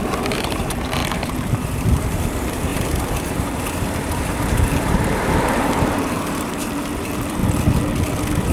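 Riding noise from a bicycle on a paved road: wind buffeting the microphone and tyre noise, with a steady low hum and a swell of noise about halfway through.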